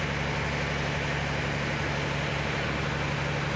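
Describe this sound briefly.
Fishing trawler's inboard engine running steadily under way, a constant low drone with a broad rush of wind and water over it.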